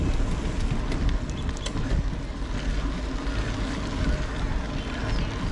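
Mountain bike riding on a rough village road: steady tyre rumble and frame rattle with scattered clicks over the surface, and wind buffeting the camera microphone.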